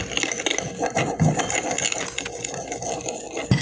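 Metal spoon stirring gel food colouring in a ceramic plate: a run of quick clinks and scrapes of the spoon against the china.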